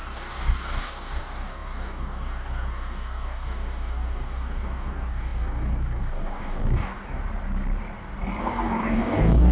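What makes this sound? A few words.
truck engine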